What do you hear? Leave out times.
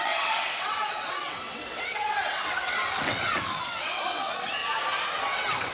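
Wrestling crowd shouting and yelling, many voices at once, some high-pitched.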